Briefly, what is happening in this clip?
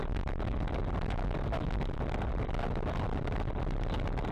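Vehicle driving over a rutted dirt track, heard from inside the cab: steady engine and road noise with many quick knocks and rattles, recorded so loud that it clips.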